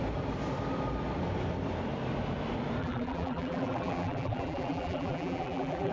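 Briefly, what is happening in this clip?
TTC Bombardier T1 subway train running through the station at speed without stopping.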